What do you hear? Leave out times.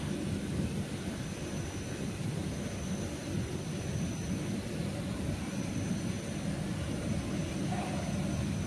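Steady rumble of running snack-production-line machinery, with a faint high whine that comes and goes.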